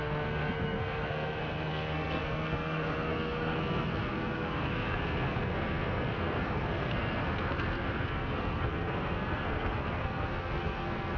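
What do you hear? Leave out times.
Outboard motor driving a small open boat, running steadily under way with wind buffeting the microphone and water rushing along the hull.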